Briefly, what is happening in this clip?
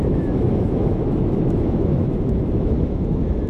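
Steady wind noise on the camera's microphone as a bicycle is ridden, with a person whistling.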